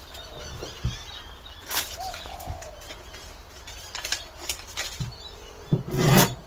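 A freshly sharpened scandi-grind knife slicing through a sheet of paper to test its edge: a few short papery rasps and handling knocks, the loudest about six seconds in.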